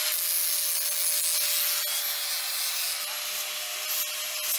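A DeWalt cordless power tool running steadily on the car's underside, a hissing, grating cutting noise with a constant thin whine beneath it.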